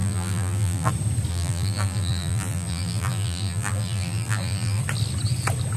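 Fishing reel being cranked to retrieve a minnow lure: sharp clicks about twice a second over a steady low rumble.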